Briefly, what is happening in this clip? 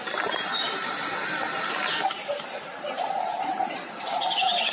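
Bird calls over a steady, high-pitched insect drone.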